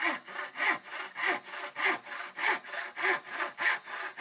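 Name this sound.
hand saw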